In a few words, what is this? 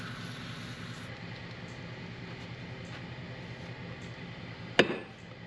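impact wrench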